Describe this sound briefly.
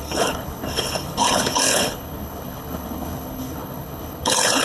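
Domestic sewing machine stitching in two runs.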